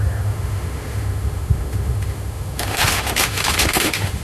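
Small plastic toy vehicles clicking and clattering against each other and the tabletop as they are handled and set down. It comes as a quick run of clicks lasting about a second and a half, starting a little past halfway, over a steady low hum.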